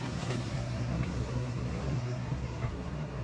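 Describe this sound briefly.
Takeuchi excavator's diesel engine running steadily under load.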